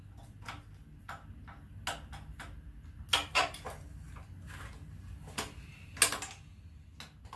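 Hand ratchet clicking in short irregular runs, with sharper metal clanks about three and six seconds in, as bolts are worked loose on the manifold side of an AMC 4.2-litre inline-six during teardown. A low steady hum lies underneath.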